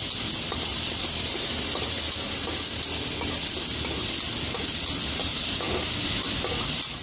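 Metal spatula scraping and clinking against a large metal wok as seafood and vegetables are stir-fried, with a steady sizzle throughout. The sizzle eases slightly about six and a half seconds in.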